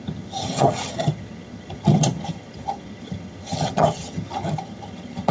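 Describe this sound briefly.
Chef knife cutting lemons on a plastic cutting board: irregular sharp knocks of the blade striking the board, some in quick clusters, with quieter handling between them.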